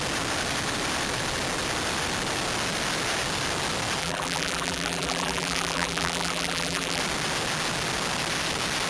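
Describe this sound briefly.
A vehicle engine running steadily while on the move, buried under loud, overloaded wind rush on the microphone.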